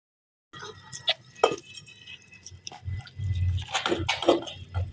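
Spoon scooping moist radish chutney out of a plastic container into a glass bowl: soft wet squelches and light clicks of the spoon against the container, with a few dull bumps of handling near the middle.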